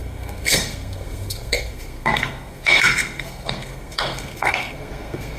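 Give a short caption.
Scattered light clicks and knocks, about ten in all, from handling turned wooden grinder bodies and pressing cut plugs into their holes on a workbench, over a faint steady hum.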